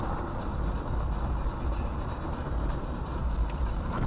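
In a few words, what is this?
car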